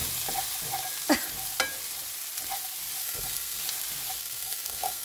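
Dried anchovies, walnuts and garlic sizzling in a hot frying pan as a wooden spatula stirs and tosses them, the added ginger cooking wine frying off. A couple of sharp scrapes of the spatula on the pan come about one and one and a half seconds in.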